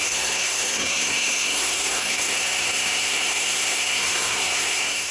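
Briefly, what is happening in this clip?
Small benchtop belt sander running with a 60-grit belt while a steel knife blade is pressed against it for shaping. It makes a steady hissing grind with a faint high whine.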